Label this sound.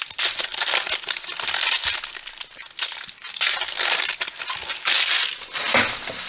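card pack wrapper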